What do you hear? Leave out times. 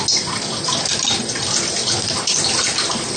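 Knife cutting and trimming a fresh threadfin bream on a wooden chopping board: irregular wet clicks, taps and scrapes.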